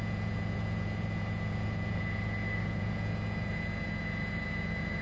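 Steady low drone with a thin, constant high-pitched whine over it.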